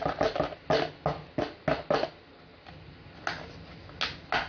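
Thin clear plastic deli-cup lid being pried off by hand: a quick run of sharp plastic clicks and crackles over the first two seconds, then three separate clicks near the end.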